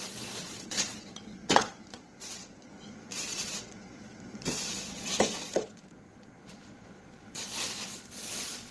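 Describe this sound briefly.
Kitchen handling sounds: a stainless-steel bowl knocking and clinking several times as raw meat is put into it, with bouts of plastic bag rustling in between.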